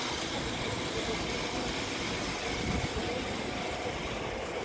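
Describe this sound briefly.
Busy city street ambience: a steady wash of road traffic noise.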